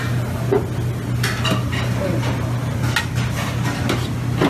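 Scattered clinks and knocks of metal serving utensils against stainless steel steam-table pans and lids, the sharpest clink about three seconds in, over a steady low hum.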